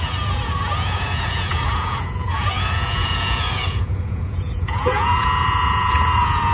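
Electric motors of a 1:14-scale radio-controlled Caterpillar 988 wheel loader whining, the pitch swooping up and down in short arcs as the throttle is worked, then held at a steadier whine for the last two seconds or so.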